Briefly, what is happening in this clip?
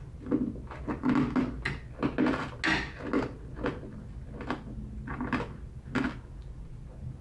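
Close-up chewing of candied fruit, the hard sugar candy coating cracking and crunching in quick, irregular bites.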